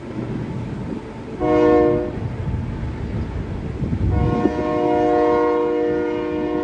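Freight locomotive air horn sounding a chord of several notes: a short blast about one and a half seconds in, then a long blast from about three and a half seconds in, over the low rumble of a passing freight train of tank cars.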